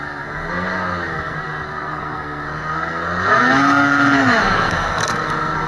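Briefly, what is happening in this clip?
Ski-Doo 800R two-stroke twin snowmobile engine revving in about eight throttle bursts while riding through snow, each one climbing in pitch, holding briefly and dropping back.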